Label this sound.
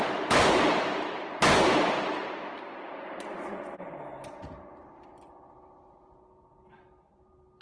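rifle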